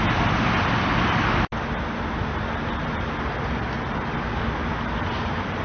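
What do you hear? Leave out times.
Steady distant road traffic noise.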